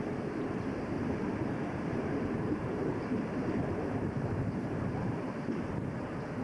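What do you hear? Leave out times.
PKP SP32 diesel locomotive running along the line.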